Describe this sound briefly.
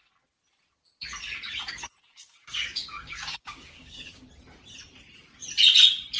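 A flock of budgerigars chattering and chirping, a dense stream of short high calls with louder clusters.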